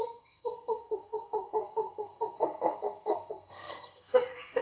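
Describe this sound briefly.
A woman laughing hard with her hands over her mouth.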